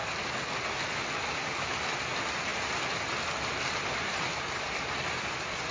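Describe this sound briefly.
Rain falling on a clear corrugated plastic canopy roof: a loud, steady, dense hiss.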